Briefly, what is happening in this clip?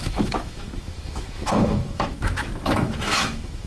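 Irregular metal clicks and knocks of hand work on a V8's timing chain set.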